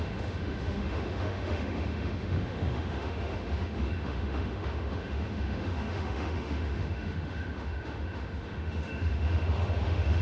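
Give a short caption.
Freight train rolling through a grade crossing: a low rumble of cars and wheels that swells and ebbs.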